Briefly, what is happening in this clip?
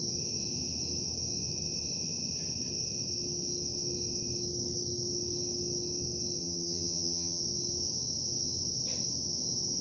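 Continuous low hum of industrial production machinery with a steady droning tone, under a constant high-pitched shrill; faint higher tones come and go several times.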